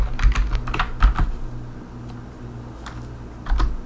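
Typing on a computer keyboard: a quick run of keystrokes in the first second and a half, a pause, then a few more keystrokes near the end.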